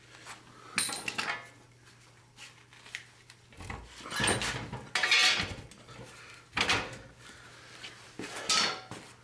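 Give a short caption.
Hammer blows on a rusted-on steel brake drum of a Ford 9-inch rear axle.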